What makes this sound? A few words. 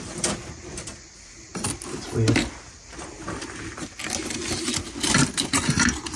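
handling noise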